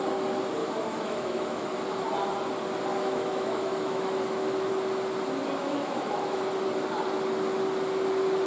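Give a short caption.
EF81 electric locomotive humming steadily at close range: a constant mid-pitched tone over an even mechanical whir, with no change in speed or pitch.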